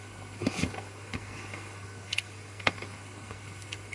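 A few faint, scattered clicks and taps from fingers handling a small circuit board in an acrylic case and turning its knobs, over a steady low hum.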